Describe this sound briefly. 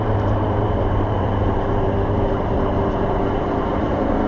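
Inline-four motorcycle engine running at road speed.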